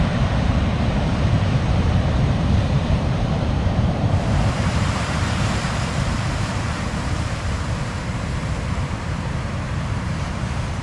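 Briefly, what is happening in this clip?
Ocean surf breaking and washing over a rocky shore: a steady, loud rush with wind on the microphone.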